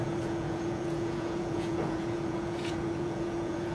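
Steady background hum with one constant low tone, over which a silicone pastry brush dabbing egg wash onto soft dough gives a few faint, soft touches.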